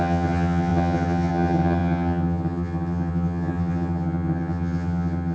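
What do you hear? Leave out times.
Boeing 777-300ER's GE90-115B jet engines at takeoff thrust, heard from inside the cabin through the takeoff roll and lift-off.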